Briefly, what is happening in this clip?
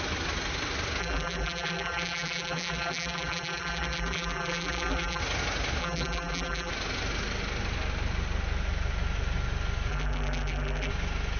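Toyota Land Cruiser hardtop's engine idling steadily.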